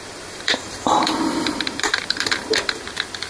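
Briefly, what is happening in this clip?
Irregular sharp plastic clicks and snaps as the latches of an LG G3s phone's plastic midframe are pried open by hand, a couple of louder snaps among lighter ticks, with a short scrape of plastic on plastic in between.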